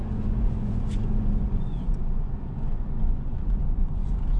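Car engine and tyre road noise heard from inside the cab while driving slowly down a street. The engine note eases off and drops slightly in pitch over the first couple of seconds as the car coasts.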